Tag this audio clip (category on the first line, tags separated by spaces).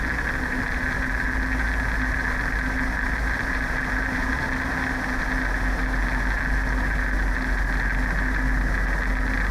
Soundscapes > Nature
phenological-recording field-recording data-to-sound soundscape alice-holt-forest Dendrophone modified-soundscape sound-installation artistic-intervention nature natural-soundscape raspberry-pi weather-data